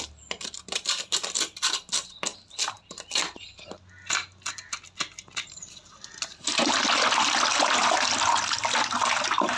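A knife scrapes and cuts a murrel (snakehead) fish on a wooden board in a quick series of sharp strokes. About six and a half seconds in, this gives way to loud splashing as hands wash the fish in a basin of water.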